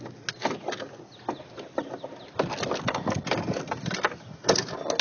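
Irregular clicks, knocks and rustling of close handling noise, thickest in the middle, as parts of a gutted electric organ are moved about.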